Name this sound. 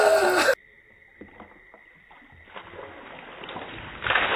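yell, water splash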